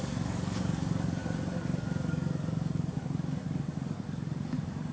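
A steady low engine drone runs throughout, with a few faint clicks over it.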